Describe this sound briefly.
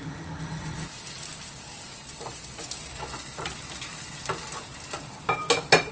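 A filled wrap sizzling as it fries in a non-stick pan.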